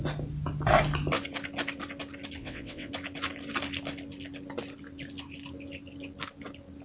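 Close-miked chewing of crispy fried chicken, heard as a dense run of small crunches and crackles starting about a second in.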